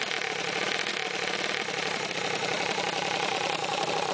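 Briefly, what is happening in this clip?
Small minibike engine running.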